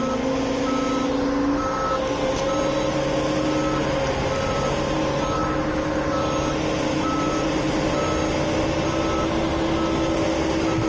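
Bulldozer's backup alarm beeping steadily, about three beeps every two seconds, over the steady drone of its diesel engine, which rises a little in pitch about half a second in.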